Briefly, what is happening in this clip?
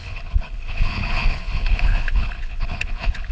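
Mountain bike rolling down a rocky mountain path: tyres crunching over loose stones, with rattling knocks from the bike and a low wind rumble on the microphone.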